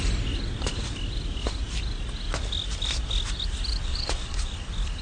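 Crickets chirping in short, rapidly repeated chirps, with a few faint sharp clicks scattered through.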